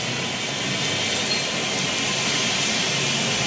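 Small truck driven flat out along an underground tunnel, giving a steady, even running noise with a faint low hum.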